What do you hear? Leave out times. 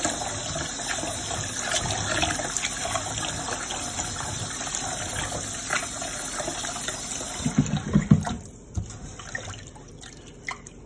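Tap water runs into a stainless steel pot of brown rice while a hand swishes the grains to wash them.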